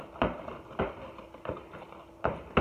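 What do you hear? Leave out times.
Boxing gloves punching a hanging heavy bag.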